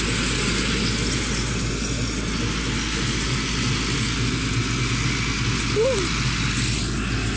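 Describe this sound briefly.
Massey Ferguson 385 tractor's four-cylinder diesel engine running steadily as it pulls a mower through straw, growing gradually fainter as the tractor moves away.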